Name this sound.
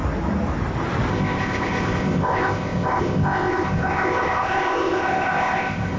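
horn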